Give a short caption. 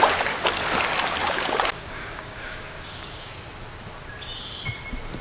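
Small waves lapping and splashing along a rocky shoreline.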